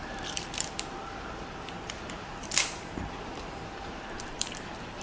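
Lobster tail shell being pried apart by hand, giving a few small sharp clicks and crackles, the loudest about three seconds in, over a steady low hiss.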